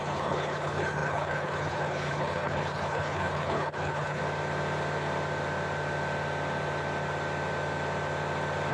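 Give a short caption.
Steady cockpit drone of a Flight Design CTLS light aircraft in level flight: its Rotax 912 engine and propeller running at constant power, with a steady high whine above the engine note.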